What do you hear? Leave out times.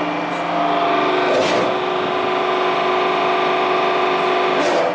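Hydraulic power unit of a Gorter 150-ton press running with a steady hum.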